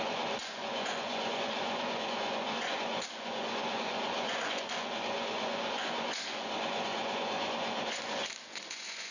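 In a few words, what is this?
MIG welder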